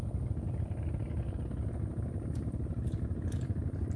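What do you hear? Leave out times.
A small engine running steadily: a low, even, fast-pulsing drone.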